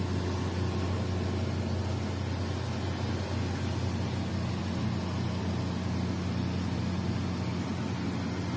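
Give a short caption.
Shin Nong compact rice mill running steadily while milling, its single-phase electric motor humming under a steady hiss of grain streaming through the machine and down the outlet chute.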